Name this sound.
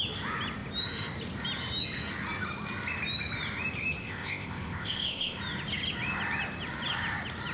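bird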